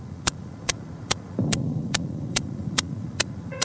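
Low hum and rumble from an old film or tape soundtrack, with a sharp click about two and a half times a second. The clicks are evenly spaced and keep going under the narration, so they are a fault in the transfer and not a sound of the scene. The rumble grows louder about one and a half seconds in.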